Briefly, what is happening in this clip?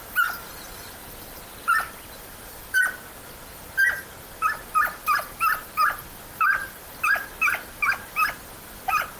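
Segugio italiano hound puppies giving tongue while trailing scent.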